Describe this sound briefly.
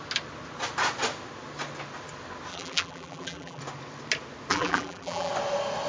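Light clicks, knocks and scrapes of a wooden rice paddle and a metal spoon against a small bowl as rice is dished out, with a few louder knocks.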